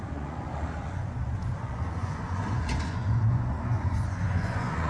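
Low, steady rumble of a Chevrolet Silverado 2500 pickup's engine idling, heard from inside the cab, with a faint click about three seconds in.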